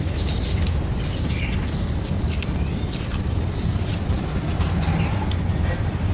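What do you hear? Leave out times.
Small birds chirping in the background over a steady low hum.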